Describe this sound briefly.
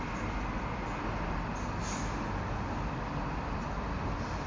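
Docklands Light Railway electric train running along the track, a steady rumble of wheels and running gear heard from inside the car.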